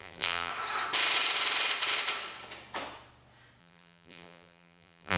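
A 2005 Nissan Altima's starter clicking rapidly for about two seconds as the key is turned, with a short second burst: the battery cannot supply enough cold cranking amps and its voltage sags under the starter's load, which the owner puts down to a probable bad cell. A heavy thump near the end.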